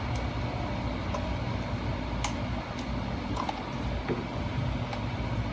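Scattered short clicks and handling noise from an ear pad being lined up and pressed onto a plastic headset ear cup, the sharpest click about two seconds in, over a steady low background hum.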